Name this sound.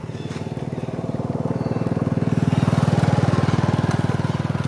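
vehicle engine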